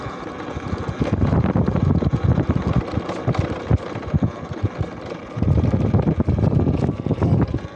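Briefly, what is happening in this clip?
Electric bike riding along a dirt trail: a steady, faint motor whine.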